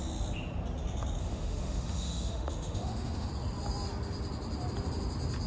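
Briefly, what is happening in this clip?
Cicadas singing in the trees.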